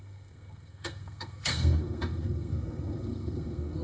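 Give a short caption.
A few sharp knocks as chunks of pumpkin are dropped into a nonstick saucepan.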